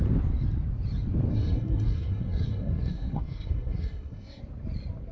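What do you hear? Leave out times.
Wind noise on the microphone and water sloshing around a wading angler.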